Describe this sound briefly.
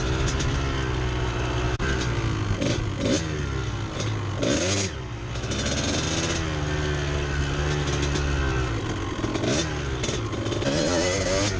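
Trail motorcycle engine under way, its pitch rising and falling again and again as the throttle opens and closes.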